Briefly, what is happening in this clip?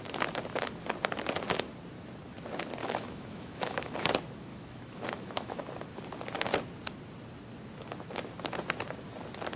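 Fingers pressing and rubbing on a thin plastic bag packed with cotton balls, giving soft, irregular crinkles and crackles in clusters.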